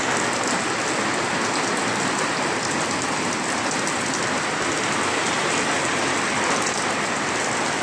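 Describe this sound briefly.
Steady rain falling on a concrete rooftop terrace and its walls.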